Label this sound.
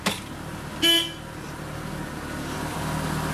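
car engine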